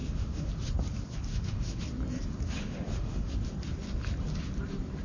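A cat's rough tongue rasping as it licks a person's fingers: a run of quick, irregular scratchy licks over a steady low rumble.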